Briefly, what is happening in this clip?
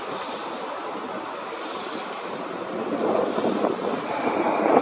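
Wind blowing over the microphone.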